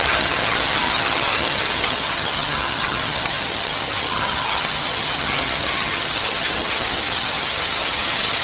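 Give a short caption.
Steady outdoor background hiss, with a few faint sharp clicks from kittens eating dry kibble out of a plastic tub.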